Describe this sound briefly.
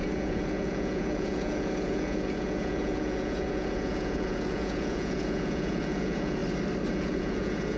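John Deere 2038R compact tractor's three-cylinder diesel running steadily under load while pulling a chain drag harrow through pasture turf.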